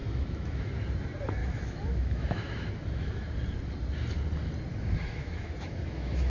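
Outdoor ambience led by a steady low rumble of wind on the microphone, with a few faint knocks.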